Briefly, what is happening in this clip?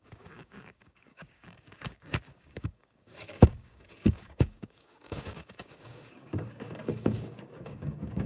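Irregular knocks and clicks of snowy boots shifting in the strap bindings of wide wooden skis.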